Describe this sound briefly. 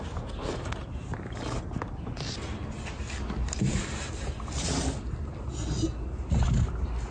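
Scattered light clicks and rustles of handling at a table: baked buns lifted from a paper-lined baking tray and set on a plate.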